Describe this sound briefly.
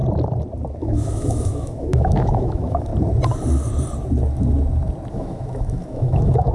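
Scuba diver breathing through a regulator underwater.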